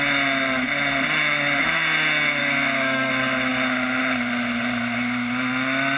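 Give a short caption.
Yamaha YZ85 two-stroke single-cylinder engine in a Honda RS125 race bike, heard onboard at speed. Its note rises and falls repeatedly as it accelerates and backs off for corners, with a few sudden drops in pitch at gear changes.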